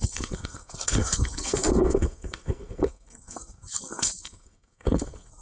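Footsteps crunching and rustling through dry fallen leaves in uneven bursts, with a few short pauses.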